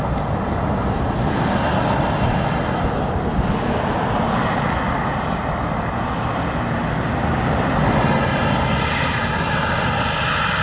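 Steady road noise of traffic passing on a four-lane highway, with one vehicle's tyre whine growing louder toward the end as it passes close by.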